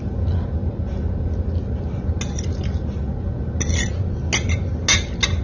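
A metal fork clinking and scraping against a ceramic plate, about five sharp clinks in the second half, the loudest a little after four and a half seconds in, over a low steady hum.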